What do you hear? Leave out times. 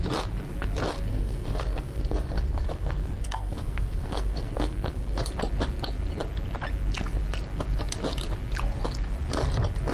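Close-miked chewing of meatballs in chili broth: wet mouth sounds with many small clicks.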